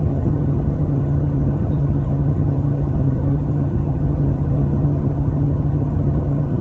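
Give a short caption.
Steady cabin roar of a Boeing 737-600 climbing, heard from a window seat beside its CFM56-7B turbofan, with a deep engine rumble under the rush of air.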